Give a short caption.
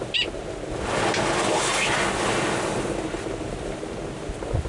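Male Gunnison's prairie dog giving a mating call, which sounds the same as its alarm call.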